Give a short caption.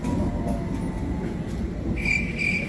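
London Underground train's door-closing alarm.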